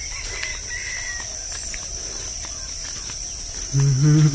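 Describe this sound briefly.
Steady high-pitched chirring of insects throughout.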